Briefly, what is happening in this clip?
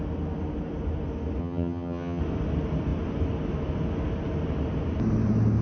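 Steady machinery noise with a low hum, the ambient running noise of the aircraft test hangar and its control room.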